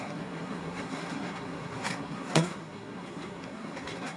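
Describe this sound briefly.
Guards and covers on a Heidelberg QM-DI press being handled.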